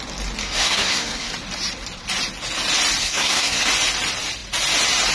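Rustling as a garment (an abaya or dress) is handled and spread out for display, coming in several spells: about half a second in, a longer stretch in the middle, and again near the end.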